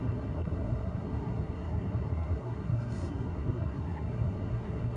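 Road noise inside a moving car: a steady low rumble. Near the end a drawn-out tone with several overtones comes in, rising in pitch.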